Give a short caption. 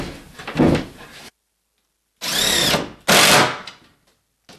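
Cordless drill run in repeated short bursts, with knocks and thumps of wood and tools being handled.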